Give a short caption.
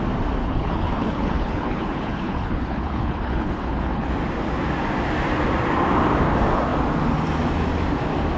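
Steady road traffic.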